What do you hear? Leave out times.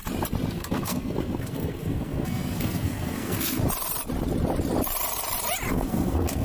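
Pneumatic impact wrench loosening a car's lug nuts.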